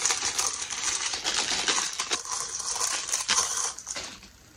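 Plastic wrapping crinkling and rustling as it is handled, with a few small clicks; it fades out about four seconds in.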